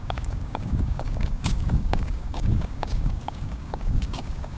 Appleton, WI, USA - Walk Between Con and Hiett
: The sound of crunchy leaves walking from the Con to Hiett, cutting along Main Hall Green.